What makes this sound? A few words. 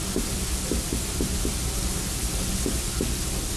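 whiteboard marker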